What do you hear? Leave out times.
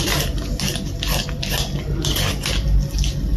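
Vegetable peeler scraping strips of skin off a raw carrot.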